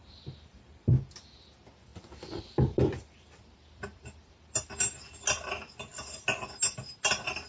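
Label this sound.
teaspoon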